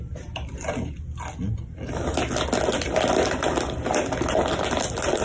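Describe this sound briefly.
A hand rummaging in a crinkly foil snack bag, in two long stretches of rustling.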